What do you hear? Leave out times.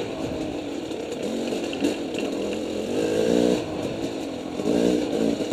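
Two-stroke dirt bike engine under way, revving up and dropping back over and over as the throttle is opened and closed.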